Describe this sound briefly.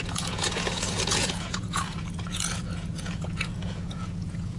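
A person chewing crunchy spicy potato chips close to the microphone: an irregular run of crisp crunches, over a steady low hum.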